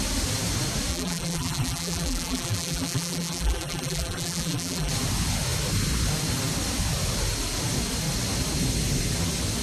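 Steady, loud noise inside the cargo hold of a Boeing C-17 Globemaster III in flight: its four turbofan engines and the airstream past the open paratroop door, with a thin steady high whine over it.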